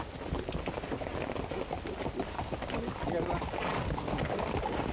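Hoofbeats of several ridden horses on a wet dirt track: a quick, uneven patter of hoof strikes.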